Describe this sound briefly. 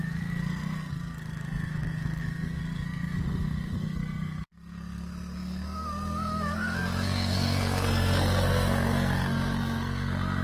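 The small engine of a Kazuma Falcon 90cc youth quad runs as it is ridden around a field. Its note holds steady.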